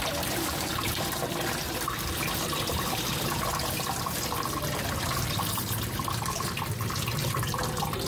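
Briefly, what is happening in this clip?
Kitchen tap running steadily into a steel bowl of water in a sink.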